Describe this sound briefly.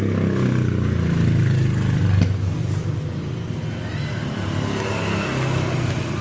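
Road traffic passing close by: vehicle engines rising and fading one after another, with a few small sharp clicks.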